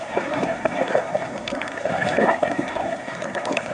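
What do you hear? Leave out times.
Water sloshing and gurgling around a swimmer's camera held in the water, coming in uneven swells with small crackles.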